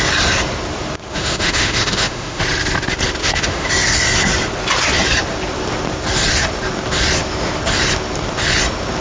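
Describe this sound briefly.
A rag in a gloved hand wipes wet finish across an elm board, a faint rubbing hiss.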